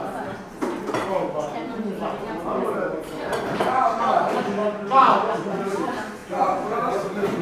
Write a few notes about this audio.
trattoria celentano, spaghetti carbonara, re-opening after renovation. prices are still ok.